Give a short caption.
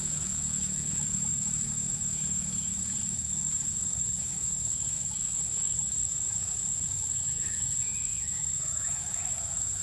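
Steady, unbroken high-pitched drone of insects, with a low steady rumble beneath it.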